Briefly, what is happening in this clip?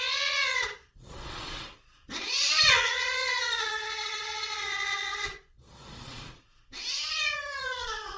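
Cat yowling.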